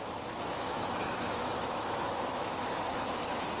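Loud, steady machine noise with a fast, dense rattle, swelling slightly about a second in.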